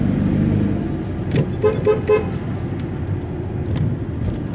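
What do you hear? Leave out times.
Car horn giving three short quick toots, over the steady low engine and road noise of a car driving slowly on a town street.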